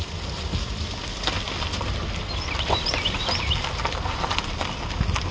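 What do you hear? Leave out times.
Wind rumbling on the microphone.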